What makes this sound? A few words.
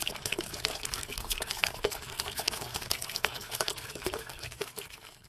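water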